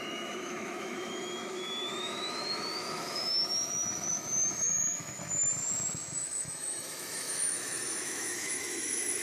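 Small gas turbine engine on a mini bike running, its whine climbing steadily in pitch over several seconds as it spools up, then holding at a high whistle near the end.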